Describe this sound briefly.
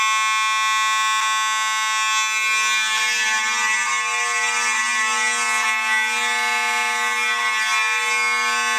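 Simplex fire alarm horns sounding together on a continuous signal, a loud steady blare of several pitches at once.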